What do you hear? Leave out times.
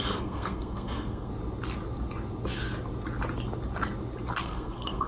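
Close-miked chewing of a soft bread sandwich filled with spicy red pepper tuna, with many small wet mouth clicks.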